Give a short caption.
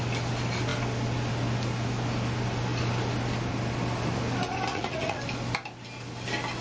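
Metal utensil clinking and scraping in steel sauté pans of Brussels sprout leaves frying over gas burners, with a sizzle underneath. A steady low hum runs throughout.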